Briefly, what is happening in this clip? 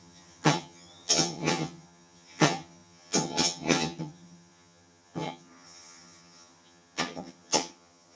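Irregular metallic clinks and knocks of steel fittings and a hand tool against a brass pressure gauge's threaded inlet as a PTFE-taped parallel fitting is screwed in and tightened.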